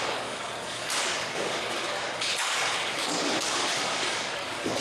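Roller hockey play echoing in a large rink hall: sharp clacks and knocks of sticks, puck and boards. The loudest comes about two and a half seconds in, with several smaller ones around it.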